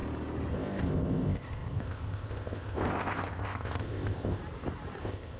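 Steady road noise from a moving vehicle: engine and tyre rumble, with wind buffeting the microphone.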